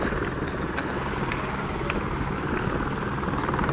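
Helicopter rotor and engine running close by: a loud, steady rumble that holds unchanged throughout.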